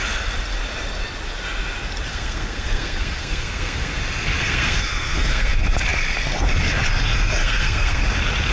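Wind buffeting a worn action camera's microphone as a bungee jumper swings and rebounds on the cord: a low rumbling rush that swells into louder gusts about five and a half and six and a half seconds in.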